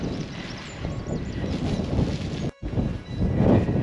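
Strong gusty wind buffeting the microphone outdoors in a storm, a steady low rumble. It breaks off for a moment near the end.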